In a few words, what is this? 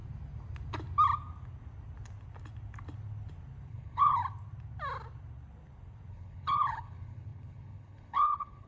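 monkey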